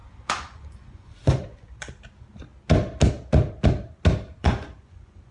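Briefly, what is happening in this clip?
Plastic French fry cutter pushed down through potato pieces to cut them into cubes: a series of sharp clacks and thunks.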